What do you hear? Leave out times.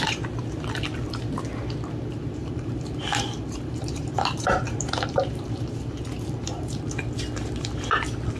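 Welsh corgi licking and biting at a whole raw chicken.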